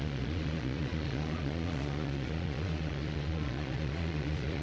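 Steady low rumble of a vehicle in motion, heard from inside the moving vehicle.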